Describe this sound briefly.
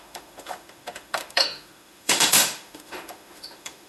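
Small metallic clicks and ticks as the bolts holding a lawn mower carburetor to its intake manifold are worked loose.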